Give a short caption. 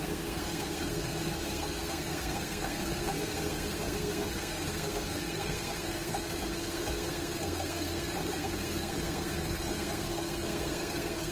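Small cue-repair lathe running steadily, spinning a pool cue shaft while a blade held against it trims the new tip flush with the ferrule.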